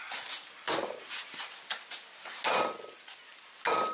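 A cleaver chopping skin-on mutton on a chopping board. There are sharp chops roughly a second apart, some heavier than others, and the blade gives a short metallic ring on the harder strikes.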